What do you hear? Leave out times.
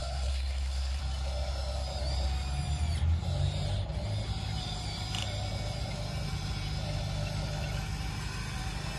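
Electric motors and gearboxes of RC toy excavators whirring in short spurts as the tracks and arm are driven, over a steady low hum.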